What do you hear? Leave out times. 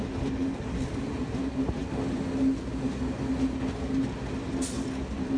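Sri Lanka Railway passenger trains passing close by at speed: wheels clattering over rail joints, with carriage rumble throughout.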